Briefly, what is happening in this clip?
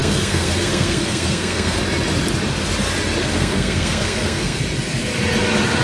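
Diesel freight locomotive horn sounding for a grade crossing.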